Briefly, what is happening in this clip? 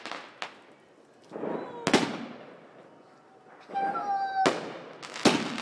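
Aerial fireworks bursting overhead.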